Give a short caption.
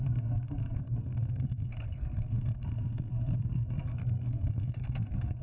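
Mountain bike ridden fast down a dirt forest trail, heard through a handlebar-mounted camera: a loud, steady rumble of tyres over the ground with constant rattling from the bike.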